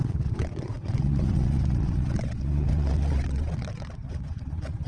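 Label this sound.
motorcycle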